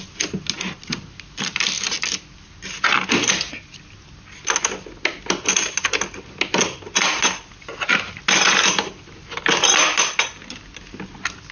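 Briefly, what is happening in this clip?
Hard plastic Metabo tool cases being handled.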